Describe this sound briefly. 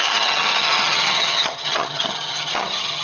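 Angle grinder spinning up and cutting the steel implosion band of a CRT television, its whine dipping in pitch each time the disc bites and recovering between cuts.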